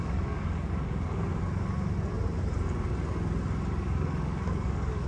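A steady, low engine rumble, an engine running evenly throughout.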